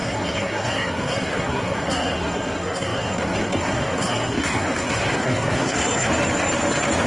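Miniature ride-on train approaching, its wheels rumbling and clicking over the rail joints, growing louder as it nears.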